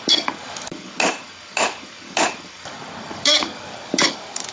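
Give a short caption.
Three-jaw gear puller on a BMW 2002 steering box, worked with a long breaker bar to pull the arm off its shaft.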